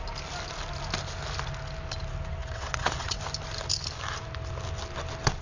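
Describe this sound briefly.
Woven plastic sack rustling and crackling as its stitched seam is cut and pulled open by hand, with about four sharp snaps spread through.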